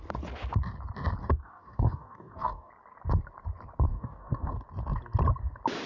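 Irregular low thumps and rumbling on the microphone, about two a second: a handheld camera jolting with the steps of someone walking a dirt bush track.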